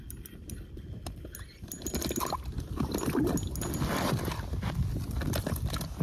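A panfish being landed through an ice-fishing hole: a run of irregular knocks, taps and slaps of the fish and line handling on the ice, busiest and loudest from about one and a half seconds in.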